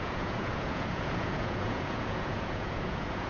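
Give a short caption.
Sea surf breaking and washing over a rocky shore: a steady rush of waves that swells now and then.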